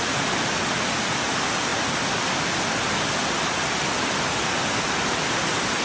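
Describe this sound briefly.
Small waterfall pouring over rock slabs into a pool: a steady, unbroken rush of falling water, close and loud.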